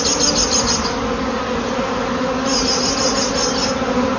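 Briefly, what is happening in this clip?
Low, steady buzzing hum of a small honeybee swarm, a mix of Buckfast and black bees, crowded on the open top bars of a hive box.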